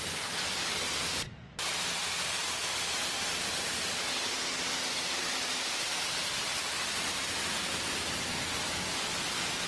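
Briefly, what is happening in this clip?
Pressure-washer gun blasting a jet of water onto a metal diamond-plate trailer deck: a loud, steady hiss of spray.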